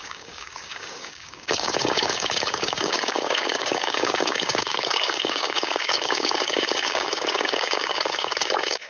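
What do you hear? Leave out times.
Small creek water trickling and running.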